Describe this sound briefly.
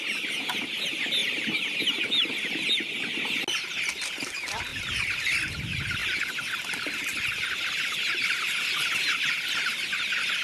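A large flock of young chicks peeping all at once.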